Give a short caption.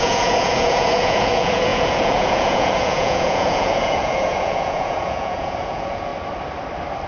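W7 series Shinkansen train pulling away from the platform, its traction motors giving a whine that climbs slowly and steadily in pitch as the train speeds up, over running noise.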